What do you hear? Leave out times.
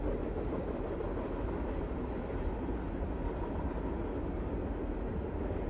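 Mixed freight train of tank cars, hoppers and gondolas rolling past at speed, a steady, continuous rumble of steel wheels on rail as the cars cross a river bridge.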